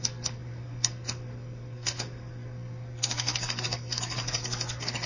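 Manual portable typewriter keys striking: a few single keystrokes, then a quick run of rapid keystrokes for about two seconds, ending in a louder strike and a brief high ring.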